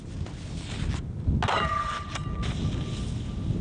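A snowboard strikes a metal snowpark rail about halfway in with a sharp clank that rings on for over a second, over a low steady rumble.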